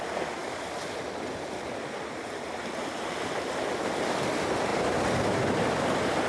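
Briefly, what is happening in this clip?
Sea waves washing against a jetty, a steady rush of surf that swells louder a couple of times.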